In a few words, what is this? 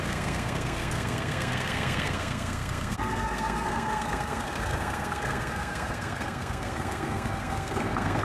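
barge engine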